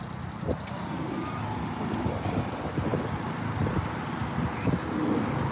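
Small engine of a Daihatsu Hijet kei dump truck running while its tipper bed is raised. The sound grows steadily louder as the bed goes up.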